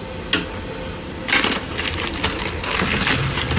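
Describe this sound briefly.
Plastic packaging crinkling as a bundle of small bags of diamond painting drills is handled.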